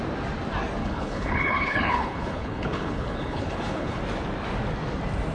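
A small child's high-pitched wail, held for under a second and dropping in pitch at the end, about one and a half seconds in, over a steady background hubbub of people.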